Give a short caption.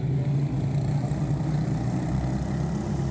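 A pack of quarter midget race cars with single-cylinder Briggs & Stratton Animal engines running together at race speed through a turn, a steady overlapping engine drone.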